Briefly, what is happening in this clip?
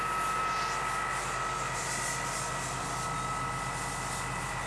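Massey Ferguson 6485 tractor's diesel engine idling steadily, a low hum under a steady high whine.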